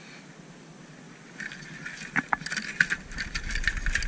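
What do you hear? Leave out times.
A hand rummaging through fishing tackle and plastic lure packages in a plastic bucket.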